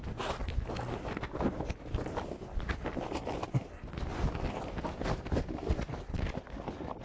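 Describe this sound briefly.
Heavy grow-tent fabric with a reflective lining rustling and flapping as it is unfolded and spread out across a tile floor, with irregular knocks and footsteps as it is handled.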